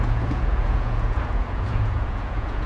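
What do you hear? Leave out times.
Interior of a Budapest ICS tram under way: a steady low rumble of steel wheels on the rails.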